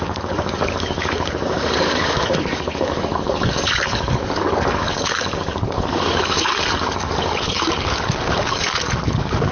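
A wooden oar paddling a small round boat, each stroke dipping and splashing into the water, about one stroke every second and a quarter from about three and a half seconds in, over steady water noise.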